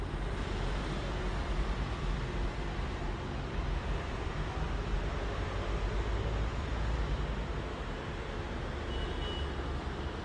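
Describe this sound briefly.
Steady low rumbling background noise.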